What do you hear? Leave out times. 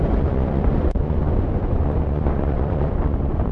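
Wind rushing over the microphone of a wing-mounted camera on a hang glider in flight.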